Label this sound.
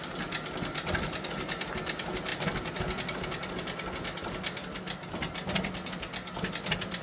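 tractor engine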